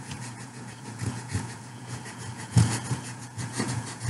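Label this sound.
rubbing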